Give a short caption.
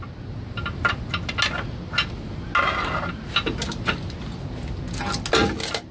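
Irregular metallic clanks, clicks and scrapes of steel air-brake shoes and a steel pry bar being worked into place on a truck's drum brake assembly. Some knocks ring briefly.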